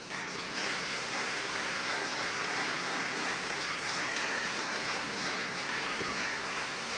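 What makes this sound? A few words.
applause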